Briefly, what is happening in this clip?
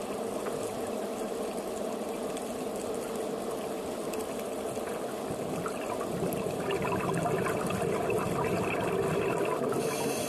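Scuba diver's regulator breathing underwater, heard through a camera housing.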